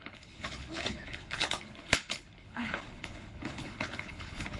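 Packing tape and a cardboard box being torn open by hand: crackling, rustling and a run of sharp clicks as the tape and flaps are pulled, the loudest a sharp snap about one and a half seconds in.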